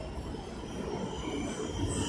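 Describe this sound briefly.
New York City subway train rolling along the station platform: a steady rumble of the cars, broken by repeated short, high-pitched squeals of steel wheels on the rails.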